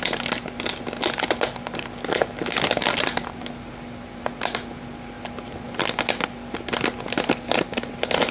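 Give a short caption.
Thin clear plastic packaging bag crinkling and rustling in the hands as a squishy toy is unwrapped.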